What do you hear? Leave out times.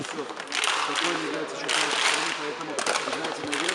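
Busy sports-hall noise: many voices talking at once under frequent sharp knocks of basketballs bouncing on the wooden court.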